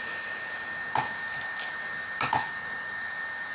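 Computer mouse clicking over near-silent room tone: a single click about a second in, then two clicks in quick succession about two and a half seconds in.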